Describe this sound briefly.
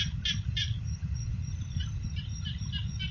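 Night chorus of insects and frogs.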